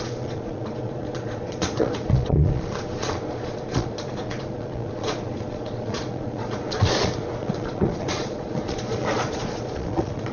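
A 1978 Topps baseball-card rack pack being handled and opened, its cellophane wrapper and cards giving scattered crinkles and clicks. A heavy thump comes about two and a half seconds in, with sharper knocks near seven and eight seconds, over a faint steady hum.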